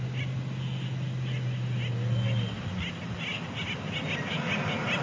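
Young chicks peeping: short, high cheeps, scattered at first and coming thick and fast in the second half. A low steady hum sits under them and stops about halfway through.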